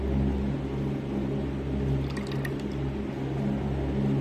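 Soft wet squishing and water sounds of soaked soya chunks being lifted by hand out of their water in a steel bowl, over a steady low hum. A few light clicks come about two and a half seconds in.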